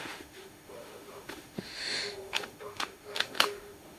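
Handling noise on a phone lying by the bed: rustling and a run of sharp clicks in the second half, the loudest one just before the end, with a brief voice at the start.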